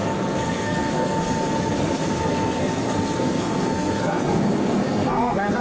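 MG70-8 dough divider rounder machine running, a loud steady mechanical noise with a constant high whine as its rollers turn out dough balls.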